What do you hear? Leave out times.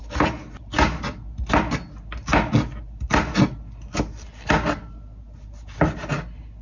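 Chef's knife slicing bell peppers and mushrooms on a plastic cutting board.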